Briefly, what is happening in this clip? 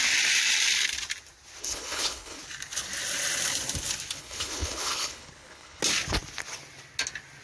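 Handling at wooden rabbit hutches while topping up feed from a bucket: a few sharp knocks and clicks of wood and wire.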